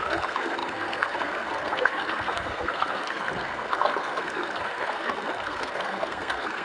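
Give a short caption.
River water running steadily over rocks, an even rush that stays level throughout, with a few faint short clicks over it.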